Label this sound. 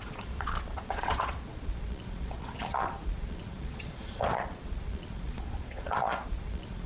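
eating and drinking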